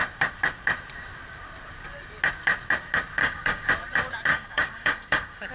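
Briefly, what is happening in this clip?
Meat cleaver chopping grilled meat on a thick wooden chopping block. It makes sharp, evenly paced chops: a quick run of about seven, a pause.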